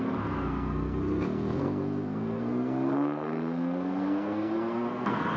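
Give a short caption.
Car engines revving and accelerating away one after another, their pitch climbing through the gears.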